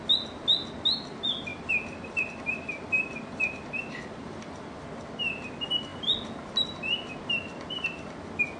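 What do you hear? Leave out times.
German singing bird automaton's bellows-driven whistle piping mechanical birdsong: phrases of quick chirped whistle notes that rise and fall, with short pauses between phrases.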